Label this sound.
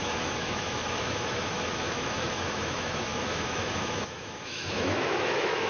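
truck engine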